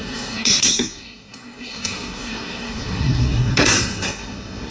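Metal spoon clinking and scraping against a metal cooking pot while stirring rice and peas: a few sharp clinks, with a dull low rumble a little after halfway, over a steady low hum.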